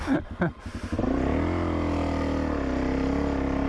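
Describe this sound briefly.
Suzuki DR-Z400E dirt bike's single-cylinder engine revving up and down while riding through boggy sand.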